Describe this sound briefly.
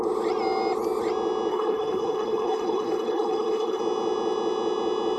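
Radio-controlled 1/14-scale Volvo articulated dump truck raising its loaded tipper bed.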